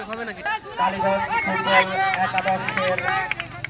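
Crowd of spectators at an outdoor football match talking and calling out over one another, several men's voices overlapping, getting louder about a second in.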